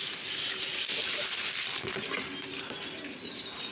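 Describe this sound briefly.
Rustling and crackling.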